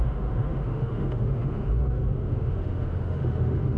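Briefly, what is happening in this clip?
Car driving, heard inside the cabin: steady engine and road rumble.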